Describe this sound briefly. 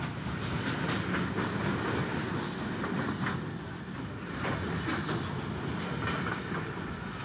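Container freight train passing close by at speed: a loud, steady rumble of steel wheels on rail, with a repeated clatter as the wagons' bogies run over the rail joints.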